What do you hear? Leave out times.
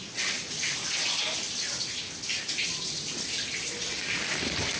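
A puppy digging in loose sand with its front paws.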